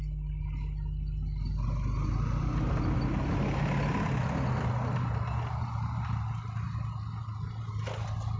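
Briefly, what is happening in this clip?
Motorcycle engine running while the bike is ridden.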